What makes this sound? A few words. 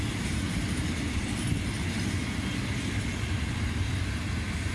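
freight train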